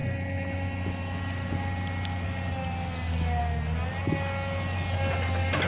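An engine running steadily, heard as a low hum with several held tones that drift slightly in pitch. A burst of rustling noise comes near the end.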